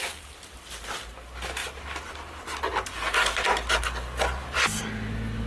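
Handling noises from unpacking and handling a porcelain teacup and plate: rustling and scuffing, with a run of short sharp clicks and knocks about three and a half to four and a half seconds in. A low steady hum comes in near the end.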